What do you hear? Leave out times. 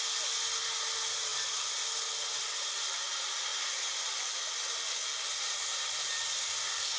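Vertical band saw in a sawmill running steadily through a teak log, a continuous high-pitched hiss and whine of the blade in the wood.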